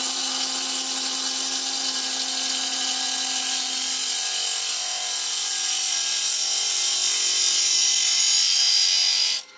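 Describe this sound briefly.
Turning gouge cutting a spinning oak crotch hollow form on a wood lathe.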